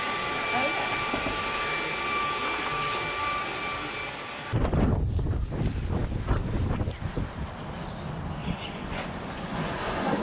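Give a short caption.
Steady whine of workshop machinery, two held tones over a hiss.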